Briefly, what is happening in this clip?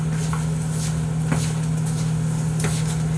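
A steady low hum, with a few faint rustles and clicks as a disposable plastic bib is pulled over the head and settled.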